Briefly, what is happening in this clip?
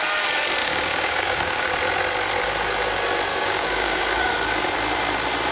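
Husqvarna Power Axe 350i battery chainsaw in boost mode, its motor whining up to speed and sawing through a dry log.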